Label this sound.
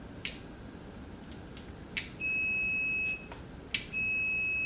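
multimeter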